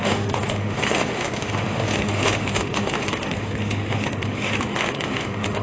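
Irregular crinkling and rustling close to the microphone, over a steady low hum.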